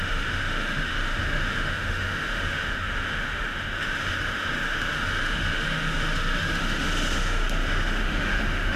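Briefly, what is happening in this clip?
Four-stroke single-cylinder trail bike engine running on the move, heard from the bike itself with wind noise on the microphone.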